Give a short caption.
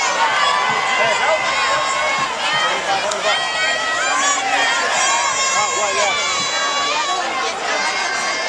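High school football crowd in the stands, with many voices talking, shouting and cheering at once, among them higher-pitched yells of young people.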